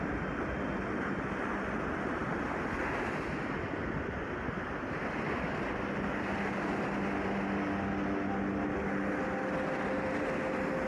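Small ocean waves breaking and washing up over wet sand, a steady rush of surf that swells about every four seconds as each wave comes in.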